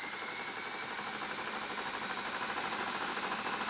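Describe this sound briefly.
Cordless drill running steadily, spinning a GM 10SI alternator by its shaft at just under a thousand rpm.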